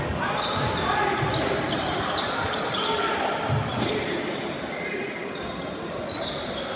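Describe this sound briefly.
Basketball game sounds in a large hall: the ball bouncing on the hardwood court and short high sneaker squeaks, over a steady background of indistinct voices.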